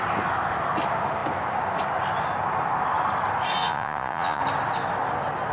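Outdoor ambience: a steady hiss with a few small-bird chirps, a short high burst around the middle and three quick falling chirps about a second later, and two soft clicks early on.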